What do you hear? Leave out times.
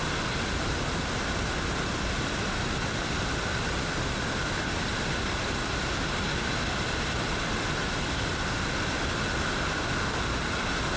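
Light rain falling steadily, an even hiss with no single events, under a constant high-pitched tone.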